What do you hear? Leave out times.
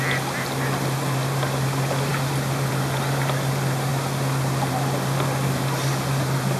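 A steady low drone on an even wash of water noise while a kayak moves across a lake.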